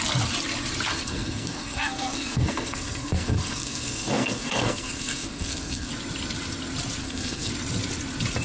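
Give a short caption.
Scattered light clicks and taps of small plastic toy-kitchen pieces being handled.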